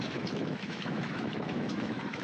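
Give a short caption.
A mooring line being tied off on a dock cleat: rope rubbing and many small clicks and knocks over a steady rushing background.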